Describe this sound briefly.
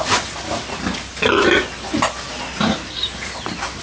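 Domestic pig grunting now and then, with scattered knocks and clicks among the grunts.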